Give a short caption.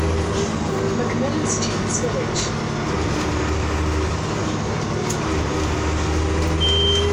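Diesel engine of a Transbus ALX400 Trident double-decker bus heard from inside the passenger saloon. It runs steadily at idle.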